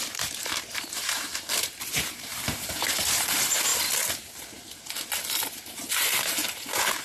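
Dry plant material rustling and crackling as it is handled, with irregular sharp snaps and tearing sounds, a louder cluster near the end.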